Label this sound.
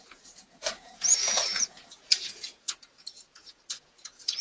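breathing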